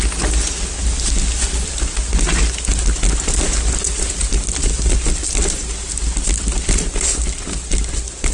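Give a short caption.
Hardtail mountain bike rattling down rocky singletrack.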